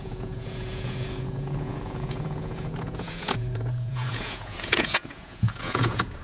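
Steady mechanical hum inside a just-started Mercedes-Benz car, which shifts pitch about three seconds in, with a few sharp clicks and knocks near the end of it.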